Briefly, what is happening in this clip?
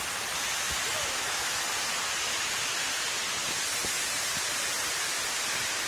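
Rushing white water of rocky river rapids.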